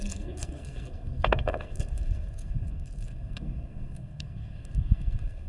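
Garlic cloves being peeled with a small knife: light, irregular clicks and crackling of dry skins over a plastic colander, with one sharper knock about one and a half seconds in.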